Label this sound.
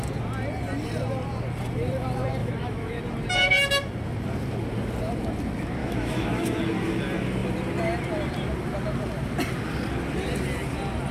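traffic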